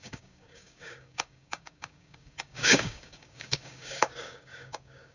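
Bedding rustling and a phone being handled as someone shifts in bed, with scattered soft taps and clicks and a louder rustle about two and a half seconds in.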